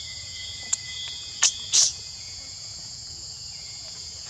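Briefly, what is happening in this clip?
Steady high-pitched drone of an insect chorus, unbroken throughout.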